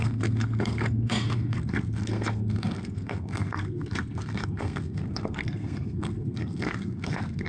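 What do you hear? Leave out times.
Wire potato masher pressed again and again through soft mashed potatoes with butter in a ceramic bowl.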